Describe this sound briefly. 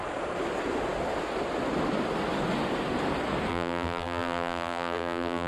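Fast river water rushing and churning through a whitewater riffle alongside a canoe, a steady loud wash of water noise.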